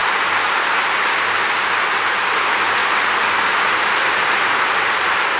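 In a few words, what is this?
crowd applause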